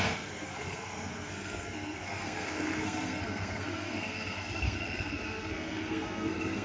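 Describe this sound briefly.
Heavy road traffic on a hairpin bend: a low, steady engine drone from a tanker lorry and a bus taking the curve.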